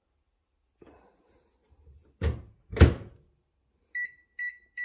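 An over-the-range microwave oven door being shut, heard as two solid thunks, followed by three short high beeps about 0.4 s apart as its keypad buttons are pressed.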